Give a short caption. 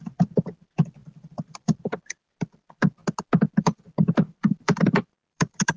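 Typing on a computer keyboard: irregular runs of key clicks broken by short pauses.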